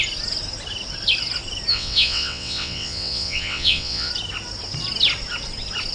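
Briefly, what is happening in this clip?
Evening bush chorus: insects trilling steadily.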